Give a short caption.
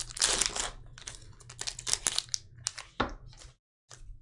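Foil-wrapped trading card packs being handled and torn open, crinkling and crackling in irregular bursts separated by spells of dead silence.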